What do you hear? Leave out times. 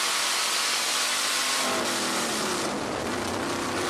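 RaceSaver 305 V8 sprint car engine heard from onboard at racing speed.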